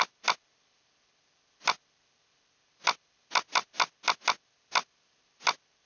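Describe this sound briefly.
Computer mouse clicking, sharp single clicks and quick runs of two to five, irregularly spaced, on an otherwise silent track.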